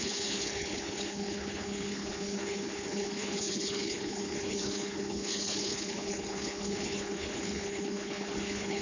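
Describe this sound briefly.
Greenworks C30 electric pressure washer running steadily, its motor and pump giving a constant hum, while a foam cannon on the lance sprays snow foam with a hiss that swells and fades several times.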